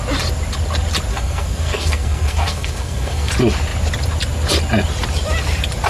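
Young macaque giving two short grunting calls, about two-thirds of the way through and again a second later, over small scattered clicks and a steady low rumble of wind on the microphone.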